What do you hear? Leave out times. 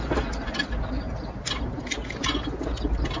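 Small knife cutting meat and sinew away from the leg bone of a masked palm civet carcass: faint, irregular little clicks and wet ticks.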